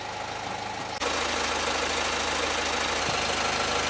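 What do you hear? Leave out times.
A car engine running at idle as a tyre rolls over hard plastic toys, crushing them with several clusters of sharp cracks and crunches. The background level jumps abruptly at each cut between takes.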